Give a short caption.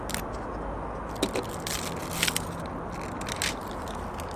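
Plastic jar being opened by hand: light clicks and crackling as the screw-off plastic cap and foil seal are handled.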